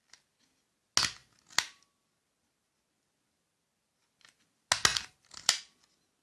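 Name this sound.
stapler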